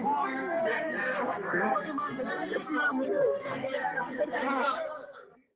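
Several voices talking at the same time, overlapping chatter that fades out near the end.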